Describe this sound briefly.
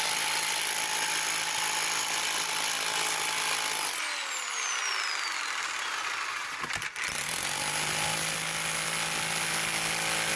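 Bauer 1-1/8 in. SDS rotary hammer in chisel mode, hammering a chisel bit into the mortar joints between bricks to break them loose.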